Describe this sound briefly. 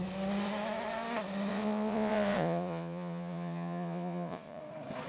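Rally cars (Mini John Cooper Works WRC and Ford Fiesta RS WRC) passing one after another with their 1.6-litre turbocharged four-cylinder engines revving hard.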